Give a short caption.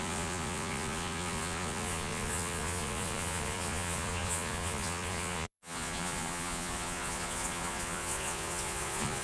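Aquarium filtration pumps humming steadily under a continuous rush and trickle of circulating water.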